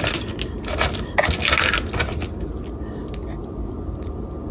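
Metal costume jewelry and buttons clinking and rattling against each other as hands rummage through a pile, in a few quick clusters of clinks during the first two seconds or so.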